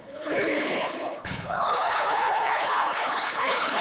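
A basketball dropped from shoulder height lands on a gym floor with a single thud about one and a half seconds in, followed by many children's voices calling out.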